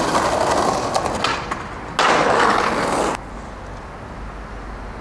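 Skateboard wheels rolling on pavement with a few sharp clacks. A little over two seconds in comes a sudden loud hit of the board, then about a second more of rolling that cuts off suddenly.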